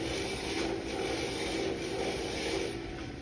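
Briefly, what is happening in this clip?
Pedestal buffing machine running with a brass trombone bell held against its spinning wheel: a steady motor hum with a wavering whir and hiss that rises and falls as the bell is worked.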